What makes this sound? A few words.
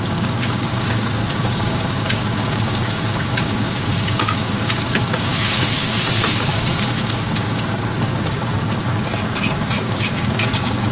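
frying pan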